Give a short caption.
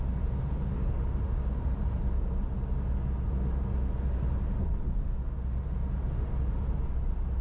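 Steady drone inside a Volvo lorry cab at motorway cruising speed: the diesel engine's low hum under a hiss of tyres on the wet road.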